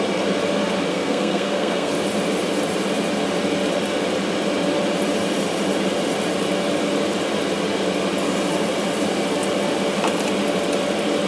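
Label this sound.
tongs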